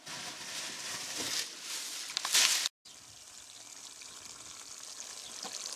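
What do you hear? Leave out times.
Wine pouring from the push-tap of a bag-in-box into a small glass, with sharp clicks and knocks from the tap and glass being handled.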